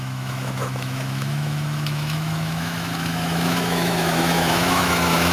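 Club Car XRT1550 side-by-side's three-cylinder diesel engine running as it drives through floodwater. The engine revs up about one and a half seconds in and holds, while the water splashing grows louder as the vehicle comes close.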